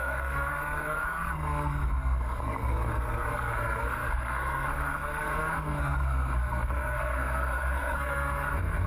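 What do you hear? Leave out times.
Racing kart's two-stroke engine heard from onboard, revs rising and falling through a series of corners.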